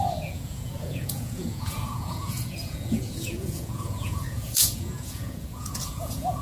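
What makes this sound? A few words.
wood fire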